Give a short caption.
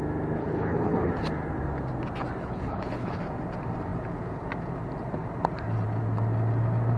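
Lotus Carlton's twin-turbo straight-six engine running at part throttle, heard inside the cabin over steady tyre and road noise on a wet track.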